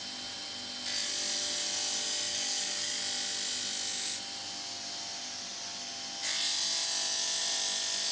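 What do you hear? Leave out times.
Bench disc sander running.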